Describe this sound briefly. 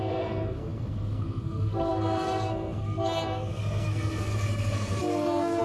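Union Pacific GE C45AH-T4 (ET44AH) diesel locomotive sounding its multi-chime air horn while approaching.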